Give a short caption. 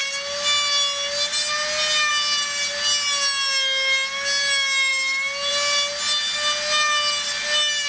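Handheld trim router running at high speed and cutting wood, a steady high-pitched whine that wavers slightly in pitch under load. The bit is rounding over the edges of a wooden handle.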